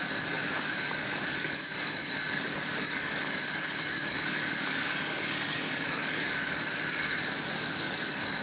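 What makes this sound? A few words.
insects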